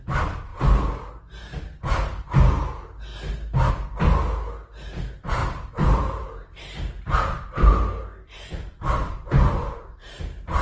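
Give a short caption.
Trainers landing on an exercise mat over a wooden floor during repeated jumps.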